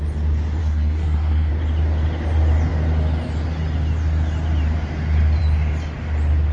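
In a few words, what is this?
birds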